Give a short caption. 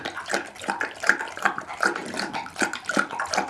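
Pit bull lapping liquid from a glass bowl, close-miked.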